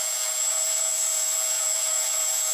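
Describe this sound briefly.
Benchtop spindle sander running steadily with a high whine while a wooden plaque is sanded against its spinning drum.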